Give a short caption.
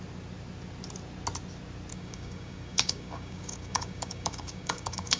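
Typing on a computer keyboard.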